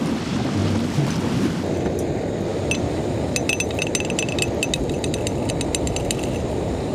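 Light metallic clinking, many quick ringing clicks starting about one and a half seconds in, over a steady rumbling noise.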